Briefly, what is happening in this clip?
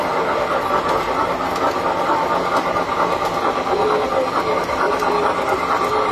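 Tinplate toy trains running on metal track.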